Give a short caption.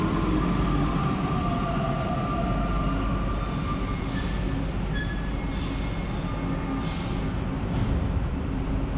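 Santiago Metro Line 1 train running, loud.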